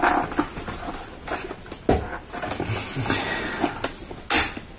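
Plastic helmet-mount parts being handled and fitted onto a motorcycle helmet: faint rustling with two sharp clicks, one about two seconds in and a louder one near the end.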